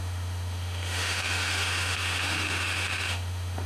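A long draw of about two seconds on a dual-coil rebuildable dripping atomizer (Tauren RDA) with honeycomb airflow: an even hiss of air and vapour that starts about a second in and stops sharply a little after three seconds, over a steady low hum.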